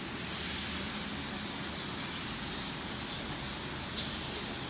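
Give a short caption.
Steady background hiss of room noise with a few faint clicks.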